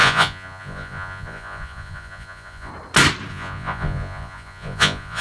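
A 6.5 Creedmoor bolt-action rifle fires a single suppressed shot through a 7-inch .30-cal Thunder Beast Ultra suppressor about three seconds in. Shortly after the start and again near the end there are a few faint clicks from the bolt being handled.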